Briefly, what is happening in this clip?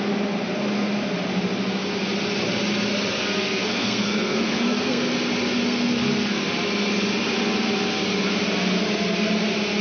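Steady, loud drone of dairy machinery, a constant low hum with hiss over it.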